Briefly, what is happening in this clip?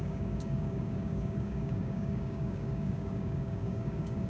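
Steady cabin noise of an Embraer 190 jet on approach, heard inside the cabin by a window over the wing: the even low rush of its two GE CF34-10E turbofans and the airflow.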